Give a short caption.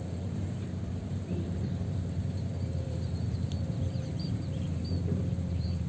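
Steady high-pitched insect trill.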